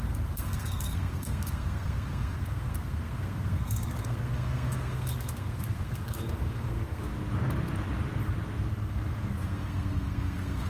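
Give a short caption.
Light metallic clinking of climbing gear (carabiners and cams on a rack) in a few short spells over a steady low rumble.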